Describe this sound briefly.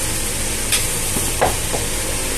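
Kittens clawing and batting at an open umbrella: scratchy rustles of the canopy fabric and claws.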